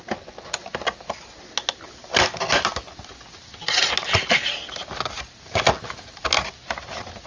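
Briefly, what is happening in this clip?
Hands handling and opening a Funko Pop cardboard window box and drawing the figure out of its plastic insert.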